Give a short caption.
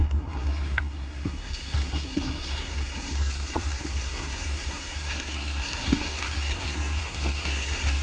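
Wind buffeting the microphone of an action camera carried along at speed, a constant low rumble, with the hiss of a snowboard gliding and scraping over ice.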